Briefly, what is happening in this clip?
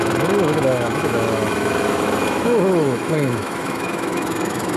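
Vertical milling machine running with its large face cutter taking a light cut across the ends of rectangular steel tubing.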